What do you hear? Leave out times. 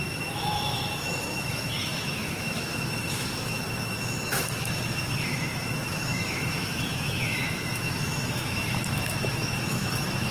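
Outdoor ambience.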